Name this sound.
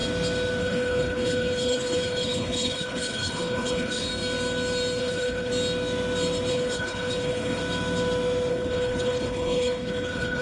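CNC router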